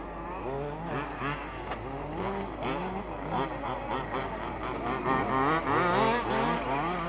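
Several 1/5-scale off-road RC buggies' small two-stroke petrol engines buzzing and revving at once as they race round a dirt track, their pitch rising and falling constantly with throttle.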